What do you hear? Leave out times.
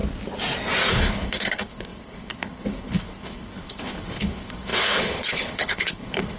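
Light metal clicks and clinks of an Allen key working stainless socket-head bolts into a lathe chuck's backplate by hand, with hex keys and loose bolts handled on a wooden board. A few duller knocks stand out.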